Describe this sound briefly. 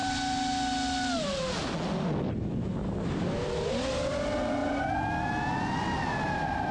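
GEPRC Mark 5 FPV quadcopter's motors whining steadily.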